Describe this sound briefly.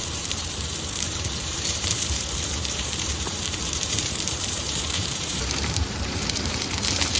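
Burger patties sizzling steadily on a hot slab over a wood campfire, with the fire crackling.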